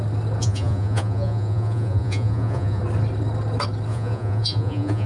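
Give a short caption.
Metal spoon clinking and scraping against an aluminium tray while coating fish fillets in flour.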